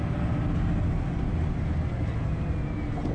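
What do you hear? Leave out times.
Hino Blue Ribbon City Hybrid (HU8JLFP) diesel-electric city bus under way, heard from inside: a heavy engine and road rumble, pulling hard and growing louder with a faint rising whine.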